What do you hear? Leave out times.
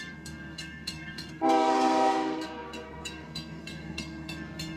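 Approaching freight locomotive sounding its air horn for the grade crossing in the standard long, long, short, long pattern, the last blast held as the locomotives reach the crossing. Underneath, the crossing signal's WCH mechanical bell rings in rapid, steady strokes.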